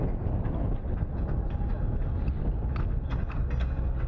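Freight train flatcars rolling past: a steady low rumble of wheels on rail with scattered clicks and clanks, thickest about three seconds in.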